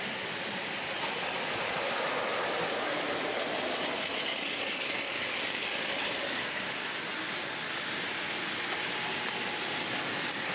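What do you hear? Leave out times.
Several battery-powered Plarail toy Shinkansen trains running at once on plastic track: a steady whirring of their small geared motors mixed with the rattle of their wheels on the plastic rails and viaducts.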